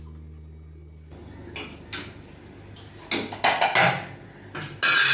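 Metal cooking pots and utensils clanking on a gas stove: a few light knocks, then several sharp clangs and a longer, louder clatter near the end.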